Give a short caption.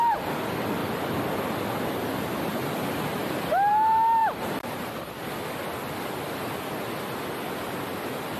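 Steady rush of a waterfall and its river, with three loud, long held calls over it, each rising in pitch as it starts.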